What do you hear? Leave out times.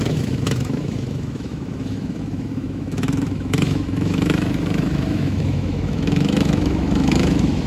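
Several gasoline mini bike engines revving and running hard as the bikes launch and race down a dirt drag strip.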